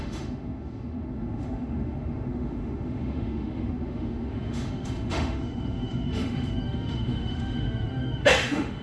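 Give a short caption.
Inside a suburban electric train carriage: the train's steady low hum.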